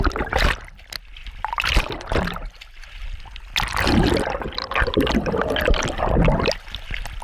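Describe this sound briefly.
Water splashing and gurgling around a camera carried by a swimmer in open water.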